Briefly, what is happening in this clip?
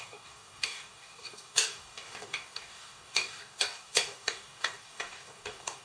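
A spoon clicking against a ceramic bowl while the fritter batter is mixed.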